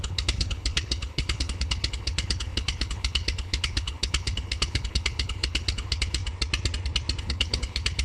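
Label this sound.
motorcycle engine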